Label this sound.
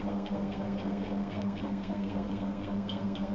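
hum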